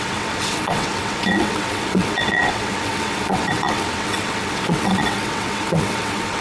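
Silicone spatula knocking and scraping against a glass mixing bowl while folding meringue into coffee cake batter: about a dozen faint, irregular clinks, some with a brief glassy ring.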